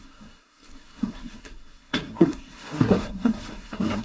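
Indistinct voices in a small room, with a few light knocks.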